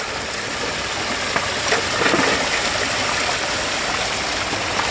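Creek water spilling over a small stone dam, a steady rushing trickle, with a few small splashes in the middle.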